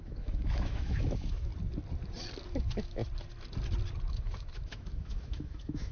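Wind buffeting the camera microphone in a heavy low rumble, with scattered knocks and scuffs of sandalled footsteps on breakwater boulders.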